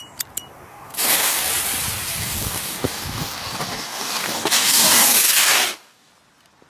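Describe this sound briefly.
A few sharp clicks.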